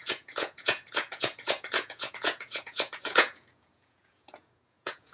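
Tarot deck being shuffled by hand: a quick, even run of card slaps, about five a second, stopping about three seconds in, followed by a couple of single soft taps as cards are handled.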